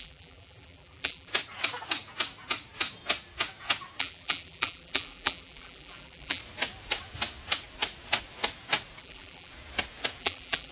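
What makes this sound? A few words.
tapping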